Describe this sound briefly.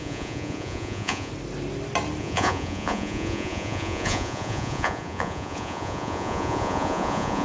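Green beans and chicken sizzling in a non-stick wok as they are stir-fried, with a metal spatula knocking and scraping against the pan in about nine irregular clicks.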